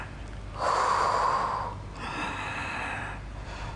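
A woman's breathing, close on a clip-on microphone, as she holds a side plank. There are two long breaths: a louder one about a second in, then a softer one.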